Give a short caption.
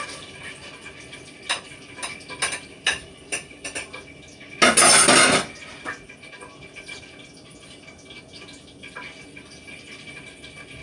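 Utensils clinking and scraping against pots and dishes at the stove.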